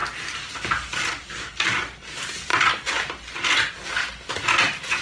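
Small children's scissors snipping through yellow paper, about one short cut a second.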